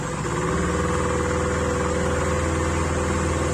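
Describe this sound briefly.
A small boat's outboard motor running steadily at speed, with a steady even pitch.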